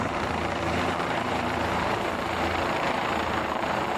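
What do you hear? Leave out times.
Helicopter turbine and rotor running close by in a steady hover, a loud even rush of blade noise over a low steady hum.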